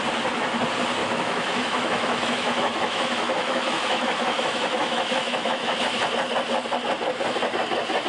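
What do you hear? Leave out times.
Narrow-gauge steam locomotive working hard.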